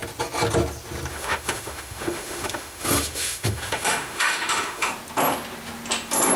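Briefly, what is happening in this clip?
Metal bolts and nuts clinking and rattling as they are fitted by hand into a wooden bench frame, with scattered knocks on wood.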